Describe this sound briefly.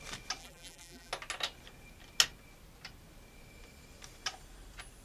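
Scattered sharp metallic clicks and taps as the BMW K1600's crankshaft is turned over by hand with a spanner, bringing cylinder 2 to top dead centre for a valve clearance check.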